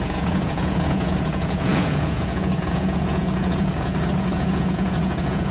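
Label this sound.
car engine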